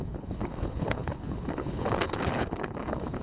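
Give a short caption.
Wind buffeting the microphone in a canoe on a choppy lake, with short splashes of water.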